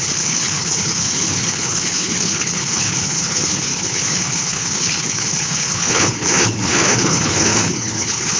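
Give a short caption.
Supercharged hot-rod V8 idling with a steady, lumpy pulse.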